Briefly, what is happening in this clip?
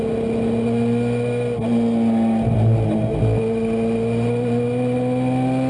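Honda CRX race car's four-cylinder engine at full throttle, heard from inside the cockpit, its pitch climbing through each gear and stepping down at several upshifts.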